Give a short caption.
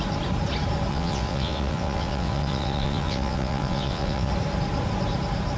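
Outdoor pondside ambience: a steady, pulsing insect trill with a few short, high bird chirps scattered through, over a low steady rumble and a faint steady hum.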